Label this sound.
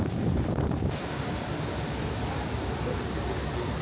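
ship wind noise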